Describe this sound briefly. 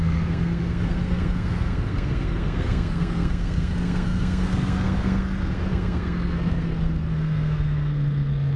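Kawasaki Z900's inline-four engine running at steady throttle on a climb.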